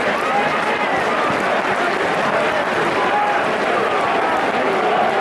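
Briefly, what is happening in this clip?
Stadium football crowd cheering, shouting and applauding steadily, a dense wash of many voices after a home goal.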